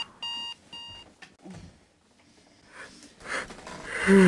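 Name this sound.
alarm clock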